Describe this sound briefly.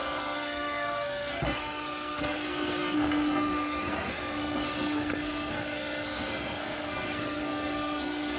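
Hydraulic clothing baler running with a steady mechanical hum.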